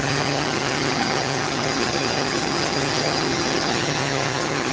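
Small steel roller coaster running on its track: a steady mechanical rumble with a low hum that breaks off and comes back a few times.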